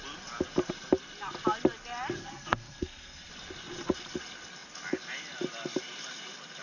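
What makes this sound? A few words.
water splashing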